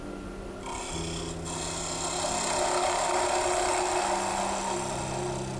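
Wood lathe running with a parting tool cutting the end of a small spalted maple blank held in a collet chuck, over a steady motor hum whose pitch shifts a few times. The cut has a lot of vibration in its sound, because the blank sits loose in the collet with no tailstock support.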